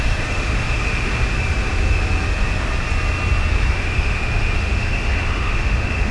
Spreepark, Plänterwald, Berlin, Germany - winds, turning wheel
high fence, standing still, strong winds through tree crowns and colossus red wheel
Sonopoetic paths Berlin